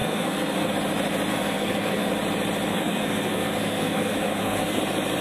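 Sonalika 750 tractor's diesel engine running steadily at about 1700 rpm. It is held in second gear against the pulled handbrake as a load test, with the turbocharger's intake hose disconnected so that it runs as a non-turbo engine.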